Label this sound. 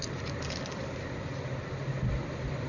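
background rumble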